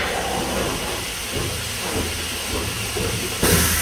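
Orbital stretch wrapping machine running while it wraps stretch film around a bundle on its conveyor: a steady low machine hum, a sharp click right at the start, and a burst of hiss near the end.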